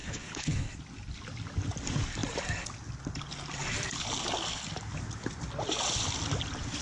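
Shallow stream water running over gravel, with a low rumble of wind on the microphone and splashing from a hooked trout thrashing at the surface.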